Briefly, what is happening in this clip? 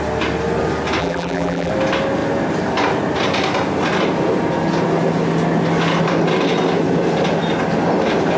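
KiHa 110 series diesel railcar heard from inside the driving cab as it gathers speed: the diesel engine runs under power with a faint rising whine over the clatter of the wheels on rail joints and points.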